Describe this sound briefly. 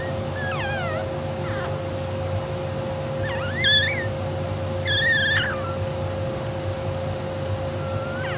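Newborn English bulldog puppies squeaking in their sleep: a string of thin, wavering high squeaks.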